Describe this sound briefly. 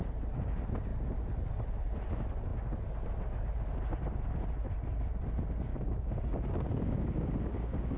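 Wind buffeting the microphone over the steady running noise of a moving vehicle on the road.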